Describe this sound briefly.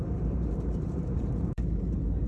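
Steady cabin noise of an Airbus A320neo in flight.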